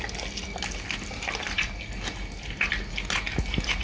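Dog chewing and biting on a piece of raw cow tongue: irregular short clicks and smacks of the jaws, with a couple of low thumps near the end.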